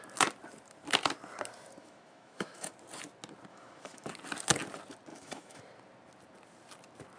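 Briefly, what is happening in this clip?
Benchmade folding knife slicing through packing tape along the seam of a cardboard shipping box: several short, sharp rips with faint scraping between.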